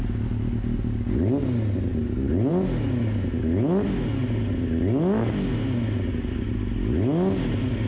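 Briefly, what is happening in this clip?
1996 Suzuki GSX-R750 SRAD's inline-four engine idling loudly through twin Devil carbon-fibre exhausts.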